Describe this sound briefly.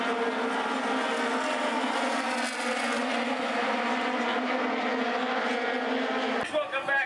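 A field of IndyCars (Honda 3.5-litre V8s) running around the oval together. Their many overlapping engine notes blend into a loud, steady drone, with some pitches slowly shifting as cars pass.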